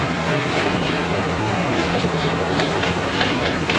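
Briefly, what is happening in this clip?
Tractor engine running steadily while towing a J&M gravity wagon over gravel, with the wagon's steel box and running gear rattling and clanking the whole way.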